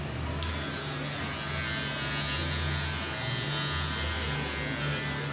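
Cordless hair clipper buzzing as it trims the hair along the side and back of a head, switching on about half a second in and cutting off sharply near the end.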